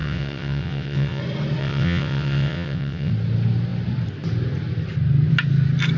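An engine running with a low, uneven hum whose pitch rises and falls, and a few sharp clicks near the end.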